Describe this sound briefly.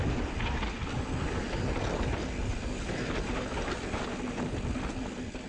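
Giant Trance 3 29er mountain bike running fast down a dirt trail: tyre rumble and a constant rattle of chain and frame over the bumps, with wind buffeting the microphone.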